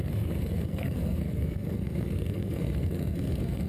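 Several cruiser motorcycles running at once, a steady low engine rumble from bikes idling and riding slowly past.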